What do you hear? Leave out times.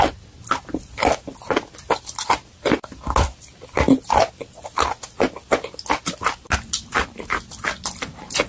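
Biting and chewing a block of pressed chalk: many sharp, irregular crunches and crumbly chewing throughout.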